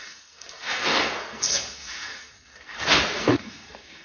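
Wheat kernels scooped with a metal scoop from a galvanized steel grain bin, a rustling hiss of pouring grain that swells twice.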